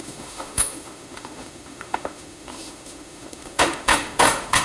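Kitchen handling sounds: a single sharp click, then near the end a quick run of about five sharp knocks and clinks of utensils and cookware on a counter.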